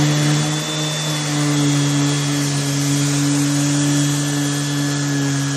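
DeWalt 5-inch random orbit sander running at steady speed with an 80-grit disc, sanding down a thick patch of dried drywall mud: a steady motor hum over a sanding hiss.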